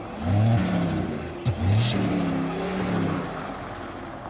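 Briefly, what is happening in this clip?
Turbocharged 5.4-litre V8 of a 2003 Ford F-150 revving up and down in repeated bursts while the rear wheels spin on snow during two-wheel-drive donuts, with a steady hiss of spinning tyres underneath.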